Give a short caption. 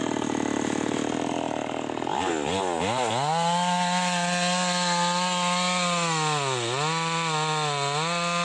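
Maestro 6500L chainsaw running.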